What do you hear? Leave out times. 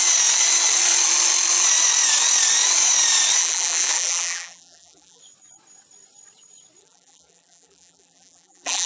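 Electric drill used as a homemade wood lathe, running at speed and spinning a wooden workpiece. Its whine dips slightly in pitch now and then as sandpaper is pressed to the wood.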